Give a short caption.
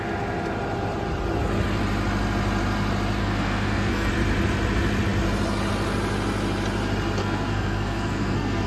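Massey Ferguson 385 tractor's diesel engine running steadily under load while driving a 9.5-foot rotavator through dry soil.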